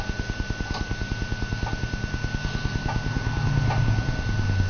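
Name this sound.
drone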